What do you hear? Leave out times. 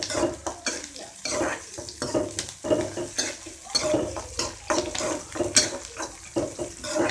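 Onions, curry leaves and green chillies frying in hot oil in a metal kadai.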